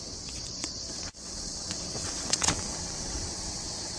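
A steady, high-pitched chorus of insects, with a few light sharp taps about two and a half seconds in.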